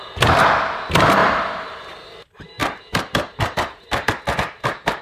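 DeWalt cordless roofing coil nailer firing twice into Versetta Stone siding panels, each shot a sharp crack with a short ringing decay. After a brief gap, a quick run of about a dozen short sharp clicks, roughly four a second, stops shortly before the end.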